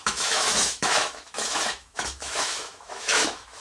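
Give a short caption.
Gritty scraping and crunching of a wet cement-and-gravel mix being stirred and scooped by hand in a plastic basin.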